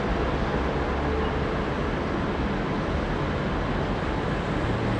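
Steady city street traffic noise: the mixed rumble of car and motorbike engines and tyres, with a low engine hum growing stronger near the end.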